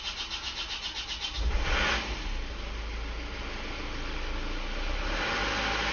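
Isuzu Panther's four-cylinder diesel engine cranked by the starter for about two seconds, then catching and running, its revs rising to a fast cold idle. This is the first start after an overhaul for blow-by, with new piston rings and seals.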